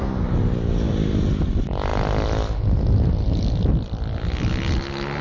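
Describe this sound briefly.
125 cc speedway motorcycle engine running hard as the bike laps the track: the revs climb in pitch, hold.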